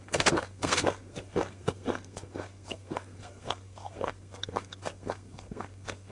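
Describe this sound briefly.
Close-up crunching and chewing of a mouthful of sesame seeds with passion fruit pulp, as a quick irregular stream of small crisp cracks.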